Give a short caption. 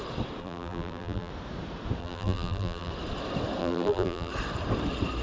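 Wind buffeting the microphone over surf breaking on the beach.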